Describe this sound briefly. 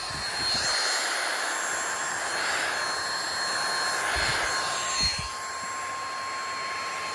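Dyson cordless stick vacuum with a pet grooming brush attachment, running steadily while it is drawn through an Akita's coat. The motor gives a high whine with several steady tones, and the rush of air swells and dips as the brush moves. A few soft low bumps come from handling.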